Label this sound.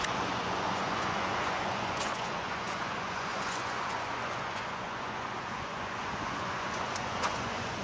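traffic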